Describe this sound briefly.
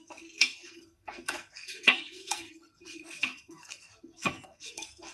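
Steel tongs clicking and tapping against a gas stove's burner grate as a rice roti is held and turned over the open flame.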